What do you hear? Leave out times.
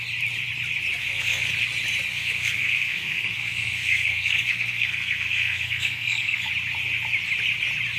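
A large flock of young broiler chickens peeping and cheeping without a break, many birds at once, over a low steady hum.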